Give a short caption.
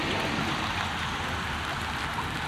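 Steady rain falling on the street, an even hiss that grows gradually quieter.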